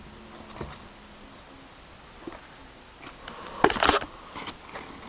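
Handling noise: a sharp knock about four seconds in, followed by a brief rattle and a smaller click, as a plastic tub or lid is moved; otherwise faint room tone.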